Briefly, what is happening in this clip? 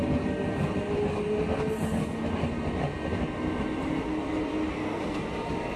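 Conventional EMU local train pulling away and picking up speed, its traction motors whining in several tones that rise steadily, over the rumble and clatter of the wheels on the track.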